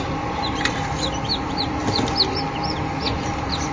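Newly hatched Golden Misri chicks peeping: many short, high chirps, several a second, over a steady hum, with a few light clicks.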